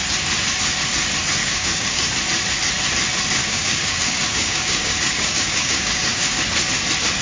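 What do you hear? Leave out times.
Unitree A1 quadruped robot trotting: a steady whir of its leg motors with a quick, even patter of steps, growing louder as it comes closer.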